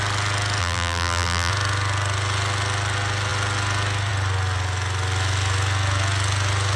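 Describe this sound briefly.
Engine running steadily.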